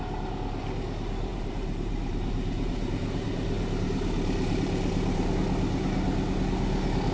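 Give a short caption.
Diesel locomotive hauling a container freight train, its engine drone growing steadily louder as it approaches.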